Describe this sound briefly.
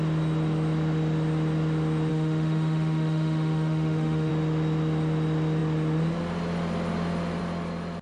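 Turbocharged Detroit Diesel 4-53T two-stroke diesel running at a steady speed.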